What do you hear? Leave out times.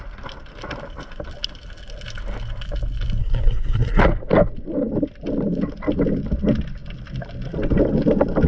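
Underwater sound around a freediving spearfisher: water moving and gurgling over the camera with muffled knocks.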